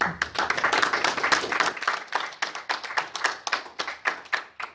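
A small audience applauding: dense clapping at first, thinning to a few scattered claps before it stops.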